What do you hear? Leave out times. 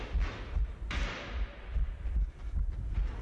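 Running footfalls from a head-mounted action camera: a steady rhythm of thuds with low buffeting on the microphone. A few bursts of rushing noise come and go.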